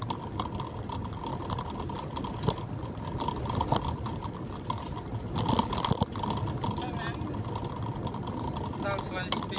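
Inside a moving car on a wet road: steady low engine and road noise, with voices talking faintly now and then and a few brief knocks around the middle.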